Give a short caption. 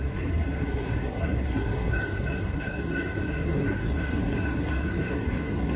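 Union Pacific freight train of autorack cars rolling past a level crossing, its wheels clattering over the rails in a steady rumble. Steady high ringing tones sound over it throughout.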